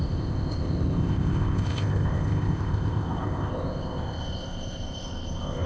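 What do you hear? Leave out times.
Street traffic.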